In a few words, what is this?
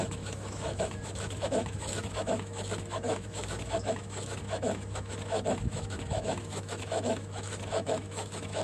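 breathing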